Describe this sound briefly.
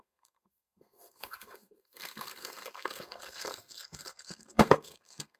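Cardboard and plastic toy packaging being handled: plastic bags crinkling and cardboard rustling and tearing.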